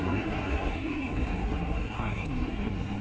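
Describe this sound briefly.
Motocross dirt bike engine being ridden hard, heard close up from the rider's chest. It revs up and falls back over and over as the throttle is opened and closed and the gears change, with a few brief dips where the throttle is shut off.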